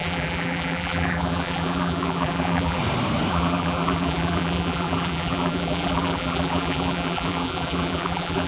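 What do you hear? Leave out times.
Jet engine of a crashed fighter jet running with a loud, steady roar and a high whine.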